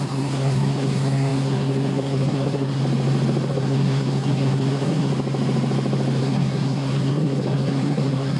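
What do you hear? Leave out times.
Light helicopter in steady cruise flight, heard inside the cabin: the engine and rotors make a loud, unbroken drone with a constant low hum.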